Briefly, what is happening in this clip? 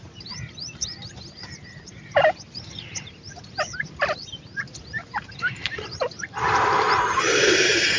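Grey francolin chicks giving soft, short, high chirps scattered throughout while they forage.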